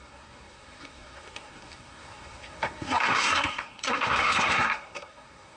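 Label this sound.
engine pull-start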